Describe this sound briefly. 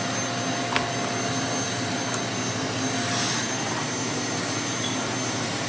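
Canister vacuum cleaner running steadily as its wand is worked over carpet: an even rushing of air with a steady motor whine and a few faint clicks.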